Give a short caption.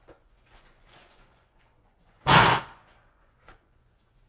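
Scattered light knocks and soft rustling from materials being handled on a workbench.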